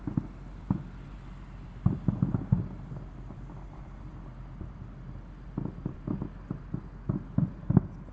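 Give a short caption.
Aerial fireworks going off.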